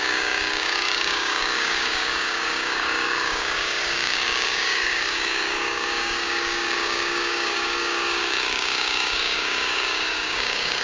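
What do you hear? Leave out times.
Red electric pet clippers buzzing steadily while trimming the hair on a small dog's head and ears.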